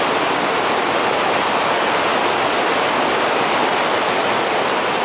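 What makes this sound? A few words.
river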